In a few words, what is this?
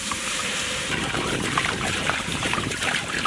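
pouring water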